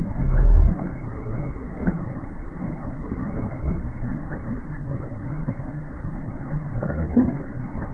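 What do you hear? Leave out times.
Small waves lapping and washing over a sandy shoreline in shallow water, with irregular low thumps of water close to the microphone.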